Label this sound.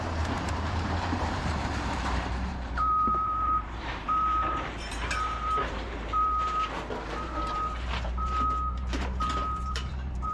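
reversing alarm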